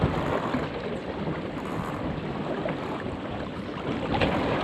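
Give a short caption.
Wind buffeting the microphone and water rushing along the hull of a National 18 sailing dinghy under way.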